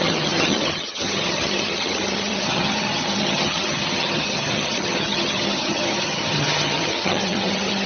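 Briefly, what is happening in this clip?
Pressure washer spraying water onto a car: a steady hiss of the jet over the hum of the pump motor.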